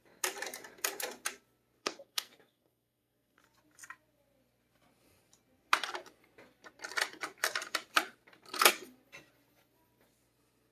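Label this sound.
cassette deck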